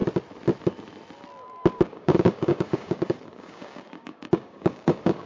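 Aerial fireworks bursting overhead: volleys of sharp cracks and bangs from crackling star shells, coming in dense clusters with short lulls between them.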